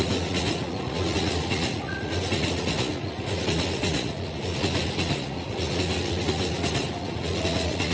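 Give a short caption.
Toy electric freight train's container wagons rolling past on plastic track.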